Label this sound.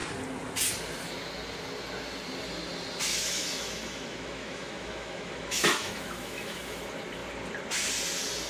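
sink faucet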